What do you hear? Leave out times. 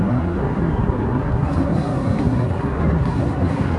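Steady low rumble of outdoor ambient noise with no distinct events.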